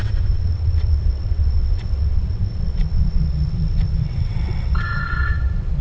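Soundtrack of a low, steady drone with a faint tick once a second, like a clock ticking, under a thin high steady tone. About five seconds in, a short ringing tone sounds briefly.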